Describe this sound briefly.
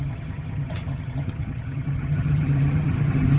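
Mercedes-Benz Citaro city bus's rear engine running with the bus standing still.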